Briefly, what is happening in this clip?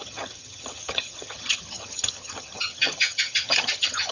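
Close-miked chewing of a person eating rice with cooked greens by hand.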